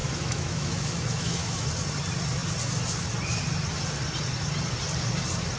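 A steady low rumble, with faint short high ticks scattered over it.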